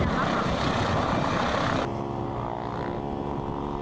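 Helicopter rotor and wind noise, cutting suddenly about halfway through to a steady engine hum with an even pitch.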